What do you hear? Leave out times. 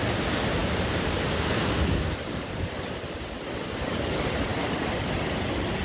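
A river in flood rushing over rocky falls: a steady roar of white water.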